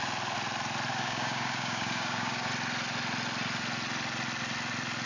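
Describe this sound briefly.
Single-cylinder diesel engines of two-wheel walking tractors running hard under load with a fast, even chugging beat.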